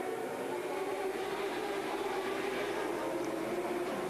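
Endurance racing motorcycles running hard at high revs, a steady high engine note that wavers slightly up and down as the bikes ride close together.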